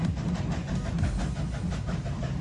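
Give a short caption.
Steam locomotive K 100 working past at close range, its exhaust beating rapidly and rhythmically over a heavy low rumble.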